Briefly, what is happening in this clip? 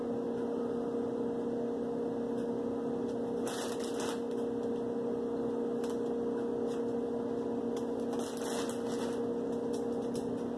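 Steady machine hum from an unseen appliance.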